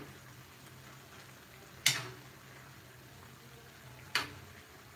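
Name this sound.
ladle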